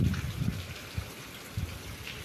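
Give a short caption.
Steady rushing hiss of heavy rain and running water, with low, irregular rumbles coming and going underneath.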